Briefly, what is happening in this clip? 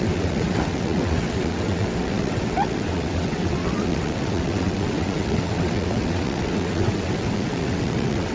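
Steady rush of a small waterfall cascading over rocks into a pool, a continuous even roar of falling water.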